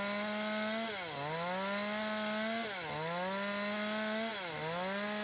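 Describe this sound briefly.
Small two-stroke chainsaw ripping lengthwise along a very hard tropical hardwood beam.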